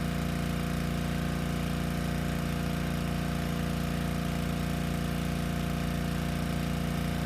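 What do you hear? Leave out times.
Yamaha PowerStroke 3100 PSI gas pressure washer running steadily while its wand sprays a hissing jet of water.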